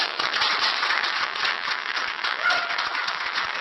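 Audience clapping: applause breaks out suddenly and goes on steadily, greeting a winner's name being announced.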